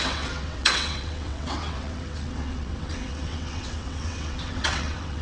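Sharp metallic hammer blows with a ringing tone, about one every three-quarters of a second: three near the start, a gap of about three seconds, then two more near the end. A steady low hum runs underneath.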